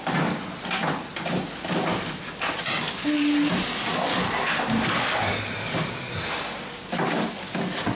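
Cling film being pulled out of its cardboard dispenser box and handled: crackling plastic with repeated clicks and knocks of the box, and a stretch of rustling about four to six seconds in.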